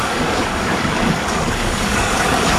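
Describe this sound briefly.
Sea waves washing on the shore, with wind rumbling on the microphone. A few faint clicks stand out over it.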